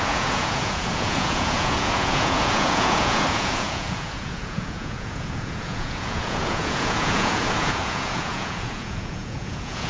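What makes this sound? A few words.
sea waves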